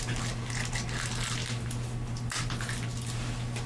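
Trading cards and foil pack wrappers being handled: light crinkling and rustling, with one sharp click about two and a half seconds in, over a steady low hum.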